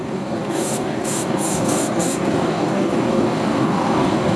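Aerosol carburetor cleaner sprayed in four short spritzes, flushing out the fuel passages of a carburetor. Underneath is a steady low rushing noise with a faint hum.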